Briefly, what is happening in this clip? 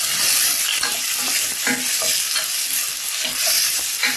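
Chopped onions and garlic sizzling in hot olive oil in a stainless steel pot, stirred with a wooden spoon that clicks and scrapes against the pan.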